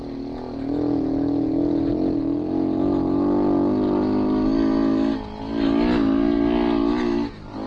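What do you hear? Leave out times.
Romet Ogar 202's 50 cc single-cylinder moped engine pulling hard under throttle on a dirt track.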